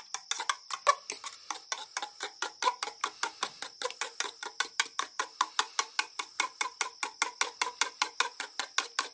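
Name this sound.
fork stirring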